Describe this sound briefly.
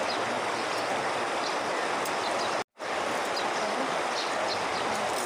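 River water rushing over a shallow gravelly stretch: a steady hiss with faint high ticks.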